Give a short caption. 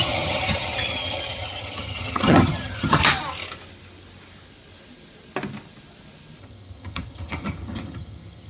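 Squeals gliding up and down in pitch as a hand rubs and turns the wet stainless-steel drum of an AEG Öko-Lavamat washing machine.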